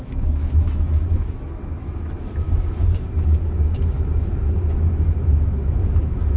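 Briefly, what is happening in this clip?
Road and tyre rumble inside the cabin of a Jaguar I-Pace electric car as it pulls away and cruises.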